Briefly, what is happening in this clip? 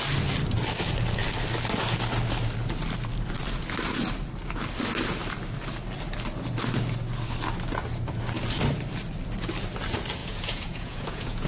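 Newspaper and taped paper wrapping being torn and crumpled by hand: irregular bursts of ripping and rustling paper.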